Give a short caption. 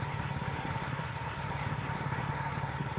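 Engine of a Sanchin power sprayer running steadily at constant speed with a fast, even throb, driving the pump that feeds the hose and spray lance.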